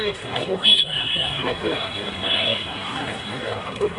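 People talking at a busy shop counter, several voices over one another, with street noise in the background and a couple of brief high tones.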